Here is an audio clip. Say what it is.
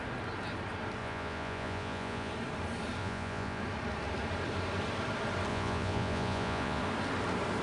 Soundscapes > Urban
High Street Evening Traffic
bus, recording, car, noise, soundscape, city, ambience, crossing, cars, ambient, field-recording, evening, roar, vroom, high, bustle, engine, field, traffic, road, street